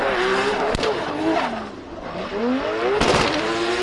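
Racing car engine sound, revving. Its pitch sinks over about two seconds and then climbs again, with a sharp knock about a second in and a short noisy burst a little after three seconds.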